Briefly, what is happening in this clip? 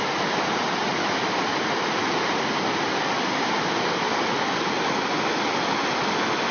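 Shallow mountain stream rushing and splashing over rocks and cobbles: a steady, unbroken rush of water.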